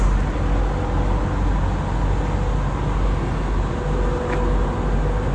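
Diesel semi truck idling with a steady low rumble. About a third of half a second in comes a short, sharp hiss of air from the truck's air brakes, fading within half a second.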